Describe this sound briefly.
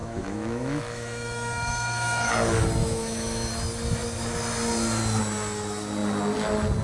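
Align T-Rex 450 electric R/C helicopter in flight: a steady whine of the motor and rotor head, with its pitch drifting up and down as it manoeuvres and swelling louder as it passes.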